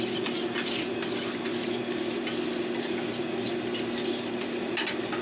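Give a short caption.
A scouring pad on a handled holder scrubbed back and forth over a commercial flat-top griddle's steel plate through a coat of grill cleaner: repeated rasping rubbing strokes.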